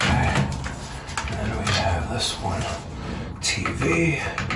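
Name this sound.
screwdriver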